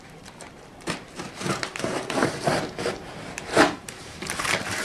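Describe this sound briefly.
Cardboard shipping box being opened by hand.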